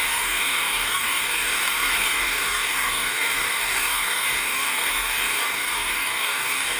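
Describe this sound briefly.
Kawasaki KX500 500cc two-stroke single-cylinder dirt bike engine running steadily under way, heard from the rider's helmet along with wind.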